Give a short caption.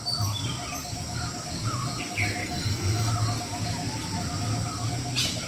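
Birds chirping and calling in short, scattered notes.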